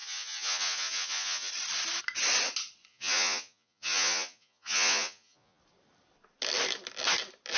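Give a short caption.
Hand sanding of thin sheet-metal toy pistol parts with a P600 sandpaper disc: quick back-and-forth rubbing strokes.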